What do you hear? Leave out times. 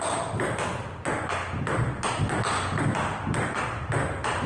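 Table tennis ball being hit back and forth in a continuous practice rally.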